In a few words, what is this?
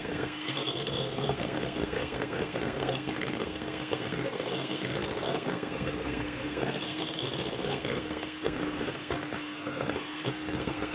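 hand mixer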